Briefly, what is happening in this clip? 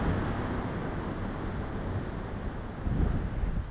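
Wind blowing across the open deck, rumbling on the microphone, over the steady rush of the sea along the ship's side.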